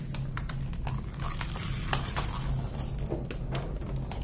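Release paper on a diamond painting canvas rustling and crinkling as it is lifted and handled, a string of small irregular crackles over a faint low hum.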